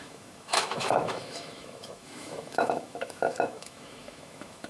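A few sharp clinks and knocks of a utensil against a stainless-steel stand-mixer bowl while flour is added to the nut dough, about half a second in and again around two and a half seconds in; the mixer itself is not running.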